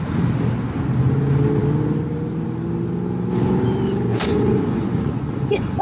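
Insects chirping steadily in a high, pulsing trill, cut through about four seconds in by one sharp crack of a golf club striking the ball off the tee.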